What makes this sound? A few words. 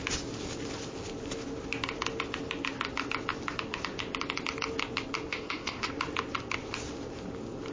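keyboard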